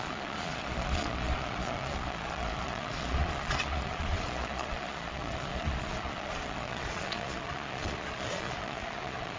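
Cardboard packaging being opened and handled by hand: the flaps of a taped shipping box pulled open and a phone's retail box lifted out, giving scattered rustles, scrapes and small knocks, with a longer rustle near the end. A steady background hum runs underneath.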